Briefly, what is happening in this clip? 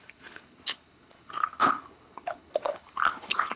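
Crunching and chewing of dry chunks of edible clay, with bites snapping off pieces.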